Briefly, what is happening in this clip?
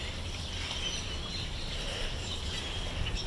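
A large flock of birds calling all at once, a continuous busy chatter of many short overlapping calls, over a steady low background rumble.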